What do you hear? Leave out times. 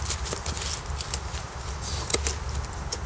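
Ka-Bar USN Mark 1 knife blade shaving curls down a barked branch to make a feather stick.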